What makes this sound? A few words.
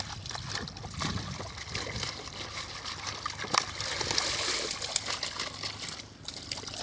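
water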